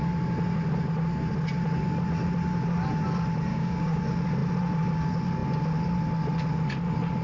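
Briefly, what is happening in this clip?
Brass-melting pit furnace running with an even, loud roar, a steady low hum and a constant high whine.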